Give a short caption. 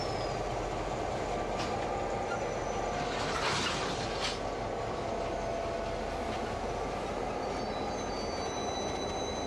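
A pair of Roots-blown EMD 645E diesel-electric locomotives running steadily as they haul a cattle train slowly past, with the wagons rolling behind.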